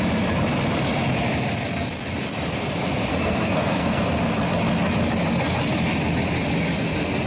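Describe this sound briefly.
Freight train of tank cars and covered hoppers rolling past, a steady loud noise of steel wheels running on the rails.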